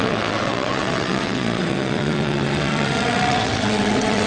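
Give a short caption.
Small racing motorcycle engines running hard on a track, their engine notes dipping and rising in pitch as the bikes pass.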